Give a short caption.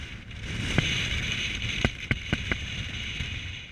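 Ferry under way, a steady low rumble from the ship with wind buffeting and crackling on the camera's microphone.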